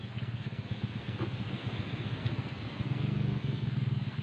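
A small engine running steadily at a low, even pulse, swelling slightly about three seconds in, against a haze of wind noise.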